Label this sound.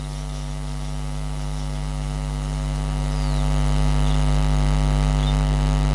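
electrical hum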